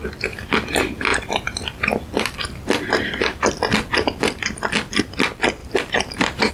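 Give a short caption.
Close-miked chewing of fish roe: a dense run of rapid small crackles and pops as the eggs burst in the mouth.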